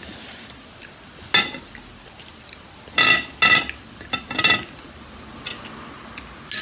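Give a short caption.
Metal spoon clinking against a ceramic plate and bowl.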